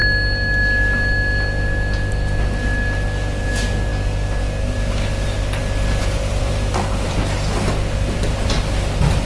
Unnamed Road, Dorchester, UK - New Barn Morning Meditation Pt3
This upload captures the end of the morning sitting, the bells sounding to invite participants to stand, bow and leave the room together. Participants are in noble silence as they leave (a period of silence lasting from the evening sitting meditation at 8.30pm to breakfast at 8.30am). (Sennheiser 8020s either side of a Jecklin Disk on a SD MixPre6)
October 2017